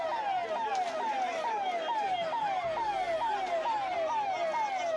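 Ambulance siren sounding a fast, repeating falling wail, about two sweeps a second, each jumping up and dropping in pitch.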